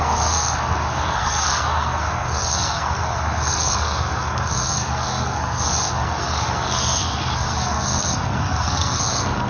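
Insects calling outdoors: a high buzzing pulse repeating about once a second over a steady background hiss and low hum.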